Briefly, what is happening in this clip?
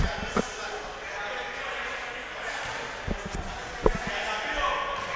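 Indistinct chatter of players and officials in a gym.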